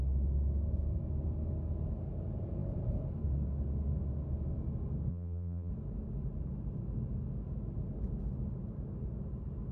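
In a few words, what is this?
car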